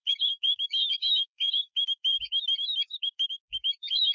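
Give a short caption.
A flock of white-headed munias calling together: many rapid, high chirps overlapping almost without pause.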